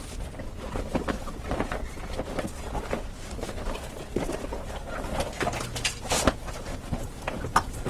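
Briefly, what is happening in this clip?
Gloved hands handling a rubber inner tube inside a dirt bike tire.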